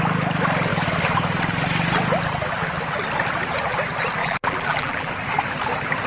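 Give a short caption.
Shallow river water flowing over a stony bed.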